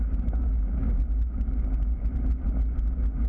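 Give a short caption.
Steady wind buffeting on the microphone of a camera carried on a moving bicycle, a heavy continuous rumble, mixed with the fine crunching of bicycle tyres rolling over a gravel path.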